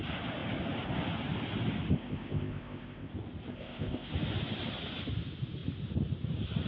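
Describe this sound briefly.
Ocean surf breaking and washing up a sandy beach in a continuous hiss of water and foam that swells and eases several times as the waves rush in. Wind buffets the microphone with a choppy low rumble.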